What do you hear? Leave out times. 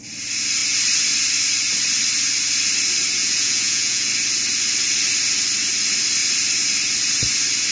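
ESU LokSound v4.0 decoder's steam-locomotive sound played through a model's small speaker.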